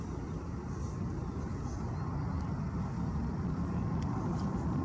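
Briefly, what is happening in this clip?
Jet engines of an Airbus A330 airliner at takeoff thrust as it climbs out.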